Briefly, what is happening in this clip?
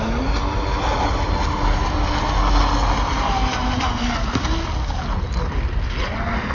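Joysway Bullet RC speedboat's electric motor whining, its pitch rising and falling as the throttle changes while it runs over choppy water, under a steady low rumble of wind on the microphone.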